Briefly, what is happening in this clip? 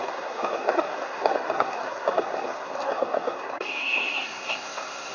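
Large-scale model trains running on track, a steady rumble and rattle of wheels on rail.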